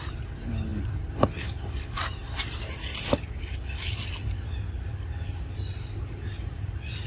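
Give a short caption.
Scattered rustles, small scrapes and clicks of macaques moving on dry leaf litter, over a steady low rumble.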